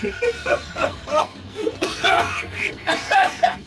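People laughing in repeated short bursts, loudest about two and three seconds in.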